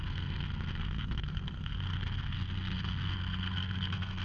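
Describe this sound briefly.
Microlight aircraft's engine and propeller droning steadily in flight, heard from inside the cockpit.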